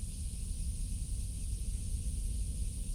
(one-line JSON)
{"title": "Ln., Sec., Yimin Rd., Xinpu Township - High speed railway", "date": "2017-08-17 08:27:00", "description": "Near the tunnel, birds call, Cicadas sound, High speed railway, The train passes through, Zoom H6", "latitude": "24.84", "longitude": "121.05", "altitude": "59", "timezone": "Asia/Taipei"}